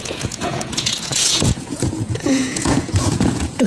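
Handling sounds from a cardboard box covered in wallpaper sticker: a box cutter trimming the sticker paper at the box rim, with paper rustling and a few light knocks. A short scraping rustle about one and a half seconds in is the loudest sound.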